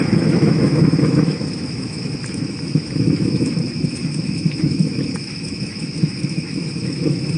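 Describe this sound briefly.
Ambient soundtrack: a steady high-pitched whine and a fainter lower tone over a low, rough noise.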